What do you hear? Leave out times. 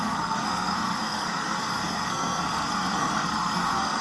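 Steady hiss of analog television static, like a TV tuned to a dead channel showing snow.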